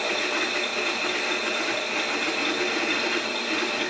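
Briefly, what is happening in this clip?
Bandsaw cutting a thin cedar blank.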